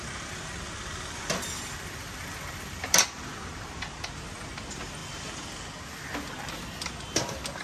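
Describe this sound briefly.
Steady road-traffic rumble, with a few short metallic clanks and knocks as large metal cooking pots are set onto a metal stand.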